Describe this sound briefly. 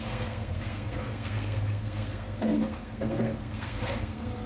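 Metal steamer pot clanking as the banana-leaf parcels are set into it.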